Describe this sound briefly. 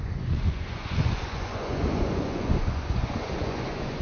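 Surf breaking and washing over shoreline rocks, with wind buffeting the microphone in irregular low rumbles.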